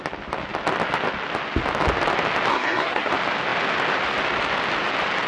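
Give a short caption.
WECO professional aerial fireworks going off.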